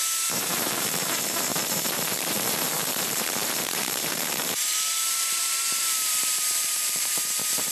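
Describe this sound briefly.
Electric angle grinder with an abrasive disc grinding a steel blade: a high motor whine, broken again and again by the rough rasp of the disc biting into the steel, the whine dipping slightly under load.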